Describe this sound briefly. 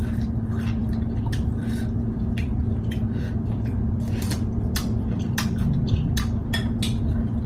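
Spoon stirring and scraping wet pounded apple salad in a glass bowl: faint, irregular soft clicks and squishes over a low steady hum.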